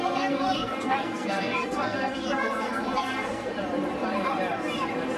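Chatter of many overlapping voices, people talking at once without any one voice standing out.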